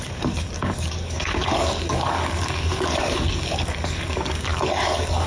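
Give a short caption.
A spoon stirring and turning thick carrot halwa (gajar ka halwa) in a metal pot: wet squelching and scraping, with sharp knocks of the spoon against the pot.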